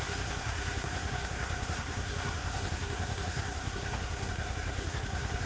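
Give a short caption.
Motorcycle engine idling steadily close by, an even, unchanging low running sound.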